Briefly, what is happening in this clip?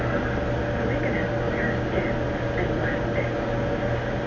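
Steady hum with a constant tone under dense noise, with faint, indistinct voice-like fragments in it, from a microphone recording run through a voice-isolation filter.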